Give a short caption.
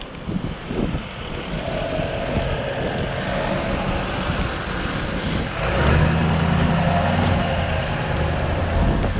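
Wind buffeting the microphone of a camera mounted on a moving bicycle, a steady low rumble while riding.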